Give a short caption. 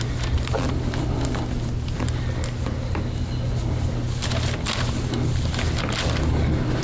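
Scattered short clicks and crackles as an elbow presses and grinds slowly into a man's bare upper back during deep-tissue work.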